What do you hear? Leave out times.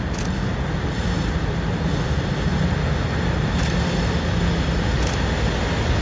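Diesel freight locomotive approaching at low speed, its engine drone slowly growing louder.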